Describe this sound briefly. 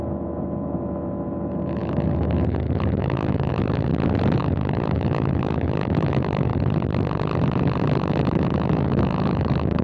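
Light aircraft's piston engine and propeller running on the ground.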